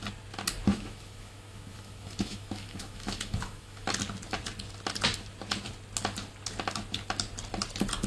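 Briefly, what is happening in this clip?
Hands squishing, poking and stretching green slime, its trapped air popping in quick, irregular little clicks and squelches.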